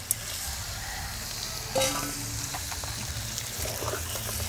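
Raw chicken pieces sizzling in hot oil with fried onions and ginger-garlic paste in a metal pot, stirred with a steel spoon that scrapes and clinks against the pot a few times.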